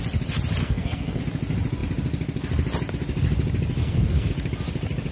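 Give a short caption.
A small engine running steadily, a low, fast, even chugging throughout, with now and then a faint scratch as dogs dig and snuffle into the earth and grass.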